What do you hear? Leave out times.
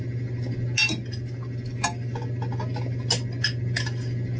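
Spoons and forks clinking and scraping against ceramic plates while eating: a scatter of short, sharp clinks over a steady low hum.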